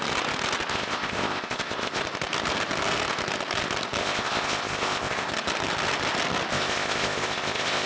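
Firecrackers bursting on the road in rapid, unbroken succession: a dense, steady crackle of many small bangs.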